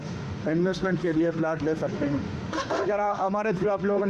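A man talking, with a steady hum of traffic and engines underneath.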